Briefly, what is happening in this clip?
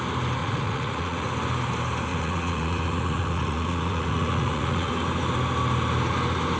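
Kuldeep 932 self-propelled combine harvester running steadily while cutting and threshing wheat.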